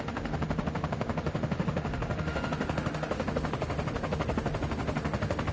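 Helicopter overhead, its rotor blades making a loud, rapid, even chopping, with a faint high whine above it. The chopping gives way to a different sound near the end.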